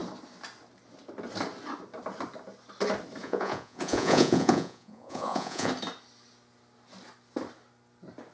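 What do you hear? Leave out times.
Pressure washer parts being rummaged through in a cardboard box.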